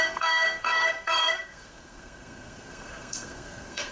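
Electric speed controller of an E-flite Prometheus P2 sounding its power-up beeps through the brushless motor as the flight battery is connected: short, evenly spaced beeps, about two a second, stopping about one and a half seconds in. Two faint clicks follow near the end.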